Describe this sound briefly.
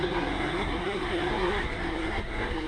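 Electric go-kart motor whining as the kart accelerates.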